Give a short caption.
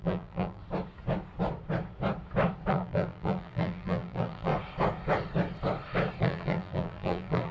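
GWR 'Saint' class two-cylinder 4-6-0 steam locomotive No. 2999 working a passenger train.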